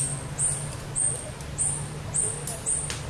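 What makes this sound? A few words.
animal call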